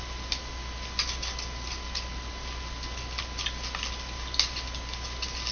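Scattered light clicks and rustles from hands handling a plastic drink bottle and a small cardboard candy package, irregular and a few per second, over a steady low hum.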